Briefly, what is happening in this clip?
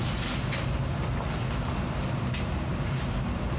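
Steady low hum and rumble inside an N700A Shinkansen passenger car, with a few light clicks and knocks scattered through it.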